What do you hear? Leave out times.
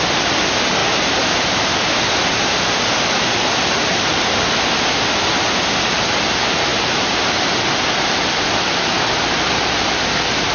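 Steady, even rush of a waterfall cascading down rock ledges.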